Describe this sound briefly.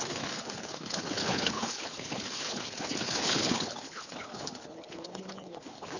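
Farmyard poultry clucking and calling, with a few short wavering calls, over a constant noisy hiss of rain and rustling.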